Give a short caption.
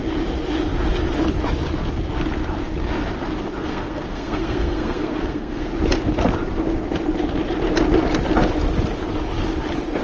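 Wind buffeting the microphone over a steady low hum, with a few faint clicks.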